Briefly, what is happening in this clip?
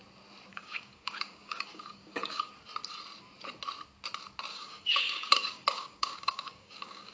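Yogurt being scraped and tapped out of its pot into a plastic blender jug: scattered light clicks and taps, with a few short scraping sounds.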